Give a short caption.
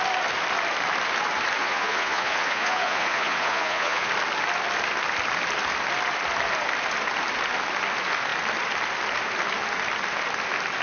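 Theatre audience applauding steadily, a dense, even clapping that carries on without a break.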